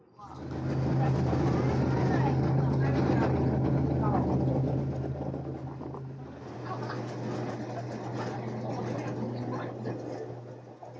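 Small ferry boat's engine starting to run under way with a steady low drone, which drops to a lower pitch and a quieter level about six and a half seconds in; voices are heard over it.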